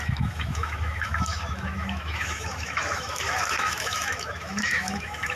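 Hot oil sizzling and lightly crackling in a large iron karahi as batter-coated chicken pakoras deep-fry, over a steady low hum.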